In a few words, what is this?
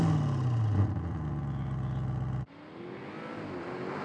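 car exhaust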